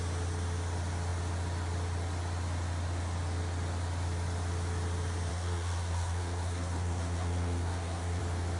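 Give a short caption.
Compressed-air spray gun spraying a tinted shading coat onto a cherry tabletop: a steady hiss of air and finish, over a constant low machine hum.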